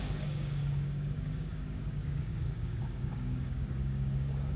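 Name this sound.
pickup truck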